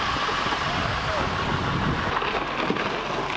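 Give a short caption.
A forklift's engine running with a steady low drone under a continuous rushing noise, with indistinct voices.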